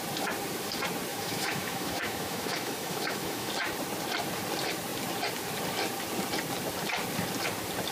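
Nine-day-old golden retriever puppy suckling at its mother's teat: faint, short smacking clicks a little under twice a second, in a loose rhythm.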